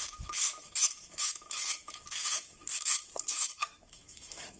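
Ratchet wrench clicking through a series of short back-and-forth strokes as it undoes a nut on the engine, about two to three strokes a second, stopping shortly before the end.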